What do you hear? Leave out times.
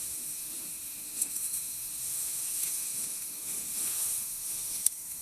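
Portable butane gas stove burning with a steady hiss, with irregular low rumbling and scattered small clicks.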